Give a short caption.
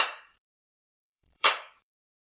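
Dry programmed hip-hop clap sample from the TrackGod plugin, with no effects added, playing alone in a steady pattern.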